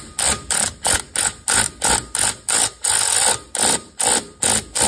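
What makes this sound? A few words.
power ratchet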